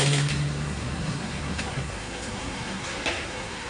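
Tongue clicks from a performer's mouth: a quick flurry of sharp clicks at the start, then a few single clicks spaced out over the next seconds. A low steady hum lies under the first second and a half.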